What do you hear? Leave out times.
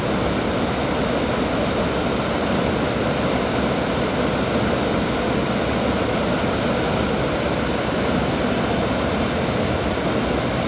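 Water pouring over a wide, low dam into a rocky river, a steady, even rush that never changes.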